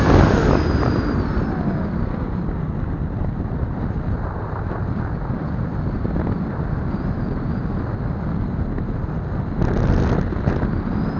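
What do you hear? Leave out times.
Bixler 2 RC plane's electric motor and propeller, heard from the onboard camera with wind rushing over the airframe.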